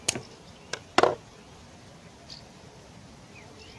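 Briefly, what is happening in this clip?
Tabletop handling sounds as a short length of thin wire is picked up and bent into a loop by hand: a few sharp clicks and taps.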